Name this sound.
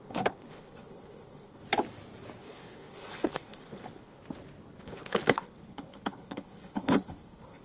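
equipment handling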